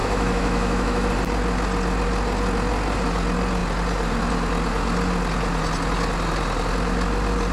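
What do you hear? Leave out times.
Diesel engine of a New Holland backhoe loader running steadily while the machine pushes a van, its pitch wavering slightly up and down.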